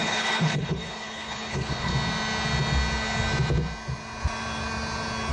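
Handheld electric heat gun running steadily, its fan blowing with a motor whine, as it heats asphalt sound-deadening mat on a car's steel trunk floor to soften it for scraping.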